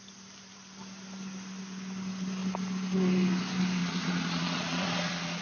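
A motor vehicle passing. Its sound builds from about half a second in, peaks about halfway, then slowly eases, over a steady low hum. A single sharp click comes about halfway through.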